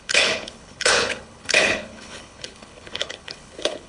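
Three sharp metal strikes about two-thirds of a second apart: the point of a pair of tin snips being stabbed into the steel canister of a crushed spin-on oil filter to spear a starting hole, each blow ringing briefly. A few faint clicks of the snips follow near the end.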